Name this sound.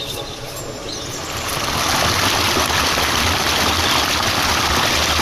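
flowing water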